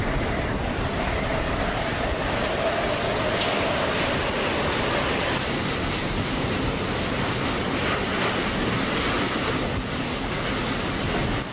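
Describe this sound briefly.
Category 4 hurricane eyewall winds with driving rain: a loud, steady rush, the wind buffeting the microphone.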